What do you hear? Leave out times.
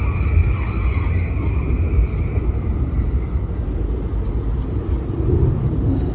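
Metro-North M8 electric multiple-unit train pulling away, a steady low rumble of wheels on the elevated track.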